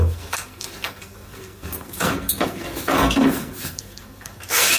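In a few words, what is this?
cordless drill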